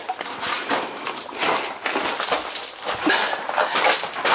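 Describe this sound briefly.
Quick, uneven footsteps crunching and scuffing on a gravelly rock floor, with scrapes close by as the walker squeezes through a narrow, low rock passage in a crouch.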